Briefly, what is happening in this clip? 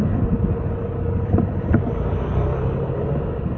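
TVS XL100 moped's single-cylinder four-stroke engine running.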